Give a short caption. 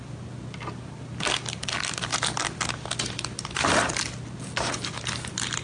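Blind-pack pin packet torn open and crinkled by hand.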